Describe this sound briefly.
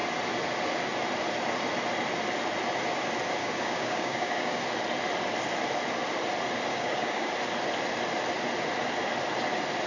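Food frying in oil in a nonstick pan, a steady sizzle throughout.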